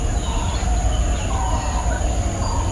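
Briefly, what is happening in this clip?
Birds calling: a short mid-pitched note repeated over and over, with scattered higher chirps and whistles, over a low steady background rumble.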